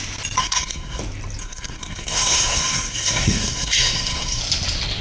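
A cat chewing raw water spinach stalks: irregular crackling with a few sharp clicks, denser in the second half.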